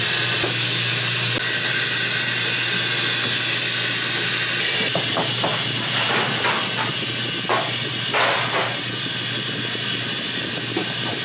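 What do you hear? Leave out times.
Steady hiss of steam from dumpling steamers.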